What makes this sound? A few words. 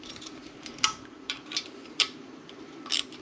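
hand tools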